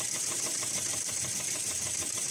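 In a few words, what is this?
sewing machine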